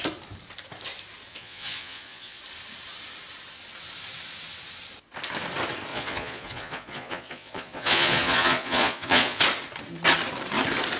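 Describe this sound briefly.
Masking-tape transfer sheet being peeled off a vinyl wall decal, crackling and rustling as it comes away from the wall and the decal.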